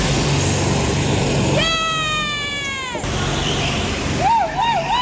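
Go-kart engines running, with kart tyres squealing as they slide on the smooth concrete floor: one long squeal that falls slowly in pitch in the middle, then a wavering squeal near the end.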